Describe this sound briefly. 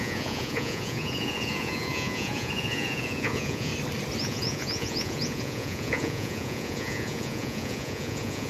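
Water splashing and sloshing as water buffalo calves standing in a pond are washed by hand, with a few louder splashes.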